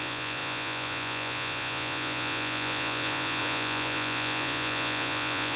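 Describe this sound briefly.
Electric hair dryer running steadily.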